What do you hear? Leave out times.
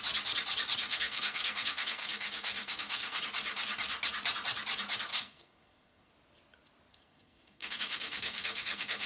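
Steel nail point being sharpened into a drypoint needle, rubbed rapidly back and forth on an abrasive block.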